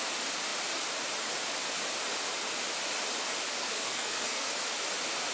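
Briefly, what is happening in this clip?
Waterfall pouring over rock into a plunge pool: a steady, even rush of falling water, mostly hiss with little low rumble.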